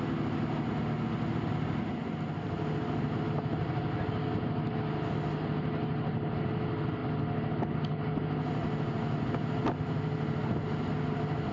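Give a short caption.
Steady drone of a fishing boat's engine running underway, with an even rushing hiss over it.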